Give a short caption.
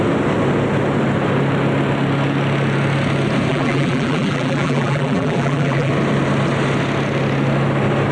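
Many hot-air balloon inflator fans running together: a steady, unbroken rush of air with a low engine hum under it.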